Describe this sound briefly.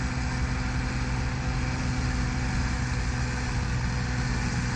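Ultralight trike's 40-horsepower Japanese engine running steadily in flight, one even engine note with a steady rush of noise over it.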